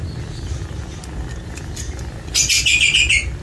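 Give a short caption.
Small birds chirping in the background over a steady low rumble.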